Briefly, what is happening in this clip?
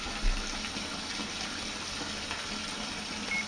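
Bathtub tap running steadily, water pouring into the tub.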